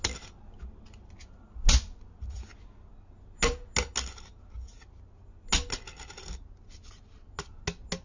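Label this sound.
tazo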